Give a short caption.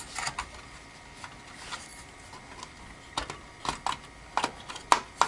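Light clicks and taps of hands working memory modules and the plastic retention latches of the RAM slots on an HP ProDesk 600 G1 SFF motherboard.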